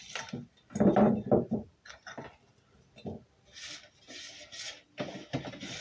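Dry, crisp freeze-dried food pieces rattling as they drop into a glass jar, with hands scraping and gathering more pieces across a metal tray. The loudest clatter comes about a second in, followed by softer scraping.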